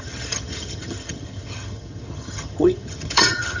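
A steady low hum, then one sharp click about three and a half seconds in from the wrench and socket working a driveshaft bolt.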